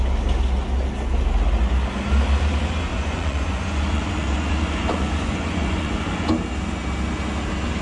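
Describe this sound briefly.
Heavy diesel earthmoving machinery running with a steady, loud low rumble.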